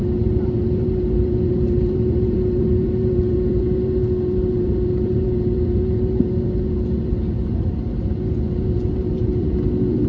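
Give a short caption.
Airbus A320neo's engines at idle, heard inside the cabin from a seat over the wing: a steady rumble and hum with two steady low tones, before the takeoff roll.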